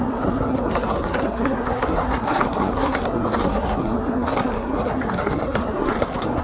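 Lectric XP electric bike rattling and clattering over a bumpy road: many quick knocks and clicks over a steady low rumble.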